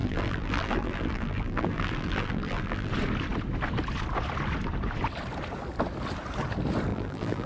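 Wind buffeting the microphone on a kayak on open water, with small waves lapping and slapping against the hull in short irregular splashes.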